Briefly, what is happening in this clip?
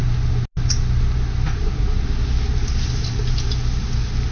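Battered chile rellenos frying in a skillet of hot oil, over a steady low hum.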